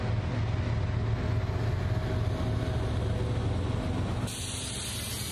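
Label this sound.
freight train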